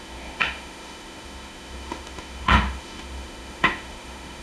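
Three short, sharp clicks or taps in a quiet room: a faint one about half a second in, the loudest a little past the middle, and a third about a second after that.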